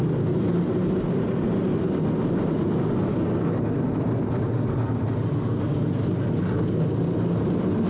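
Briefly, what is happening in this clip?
Family roller coaster heard from the riding car: a steady, loud rumble of the train running along the track.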